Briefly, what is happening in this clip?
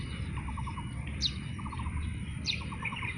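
Morning birdsong: many short, high chirps repeating over and over.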